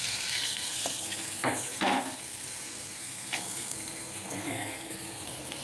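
Flour-coated pomfret fish shallow-frying in oil in a nonstick frying pan: a steady sizzle, with two sharp knocks about one and a half seconds in.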